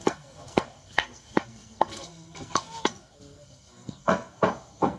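Plastic bowl knocking and clattering inside a plastic bucket as a monkey rummages in it: about ten sharp knocks, roughly two a second, pausing briefly before a louder run of knocks near the end.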